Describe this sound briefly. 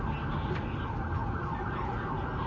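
Emergency vehicle siren in a fast yelp.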